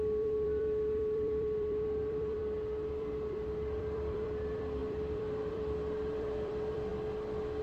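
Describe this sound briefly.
Delta Breeze bathroom exhaust fan running with a steady, high-pitched hum over a low airflow rumble.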